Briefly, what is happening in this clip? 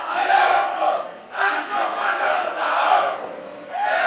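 A crowd of men chanting a protest slogan in unison, loudly.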